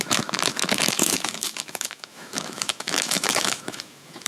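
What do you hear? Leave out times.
Crinkling and tearing of a plastic Minikins blind-pack wrapper being opened by hand, in irregular bursts of crackly rustling with short pauses.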